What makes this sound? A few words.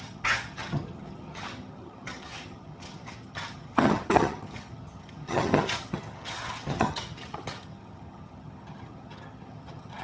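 tool handling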